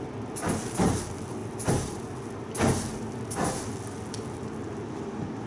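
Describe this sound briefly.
Aerosol can of starting fluid (ether) sprayed in several short hissing bursts through a lighter flame, the spray catching fire in flares. A steady low hum runs underneath.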